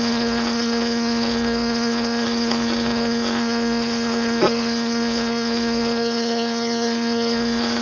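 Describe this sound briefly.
Electric motor and propeller of an FPV model plane running steadily under power with a high whine.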